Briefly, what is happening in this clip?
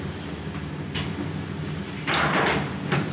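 Clear plastic AC washing cover being stretched and tucked around a wall-mounted split air-conditioner indoor unit: irregular rustling and crinkling of the plastic sheet with scattered knocks against the unit's casing.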